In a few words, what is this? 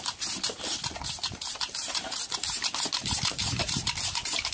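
dog and toy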